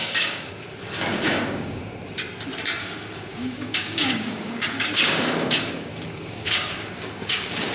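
Leafy tree branches rustling and a chain clinking against the wire mesh as the branches are fastened to a giraffe enclosure's mesh, in a string of short, irregular rustles and clinks.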